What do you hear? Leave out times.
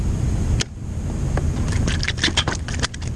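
A hooked bass is reeled up to an inflatable kayak and lifted out by hand.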